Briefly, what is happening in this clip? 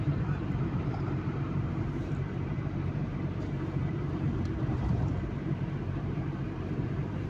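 Steady in-cabin noise of a car cruising at motorway speed: a constant low engine and drivetrain hum under even tyre noise from the road.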